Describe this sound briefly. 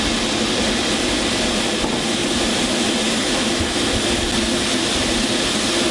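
A steam locomotive standing with steam hissing steadily, with no exhaust beats.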